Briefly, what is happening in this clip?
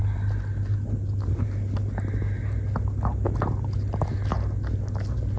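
Shih Tzu biting and chewing a piece of crispy fried chicken: irregular crisp crunches and bites, over a steady low hum.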